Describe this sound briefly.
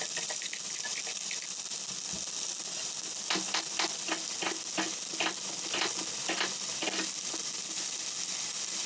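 Onion and mixed vegetables sizzling in a frying pan, with a cluster of light clicks of utensils against the pan.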